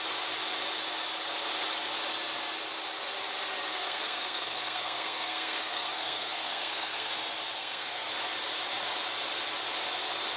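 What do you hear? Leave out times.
DEWALT jobsite table saw running steadily while its blade rips 3/4-inch birch plywood lengthwise into strips.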